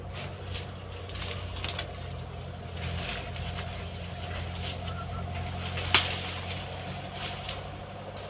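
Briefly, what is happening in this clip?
Forest ambience with faint bird calls over a steady low hum.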